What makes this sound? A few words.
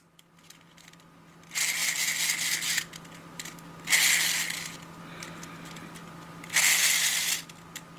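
fidget spinner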